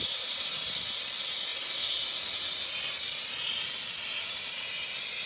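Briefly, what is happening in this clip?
Steady, loud hiss of compressed air escaping from a self-contained breathing apparatus's hose, held to the face of an asphyxiated cat to give it air during resuscitation; the hiss wavers slightly in a regular rhythm.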